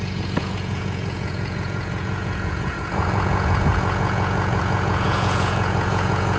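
Pickup truck engine idling with a steady low hum, a little louder from about three seconds in.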